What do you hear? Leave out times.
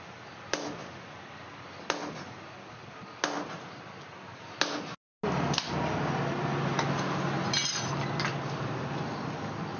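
Sledgehammer blows on red-hot steel held in tongs on a steel-post anvil.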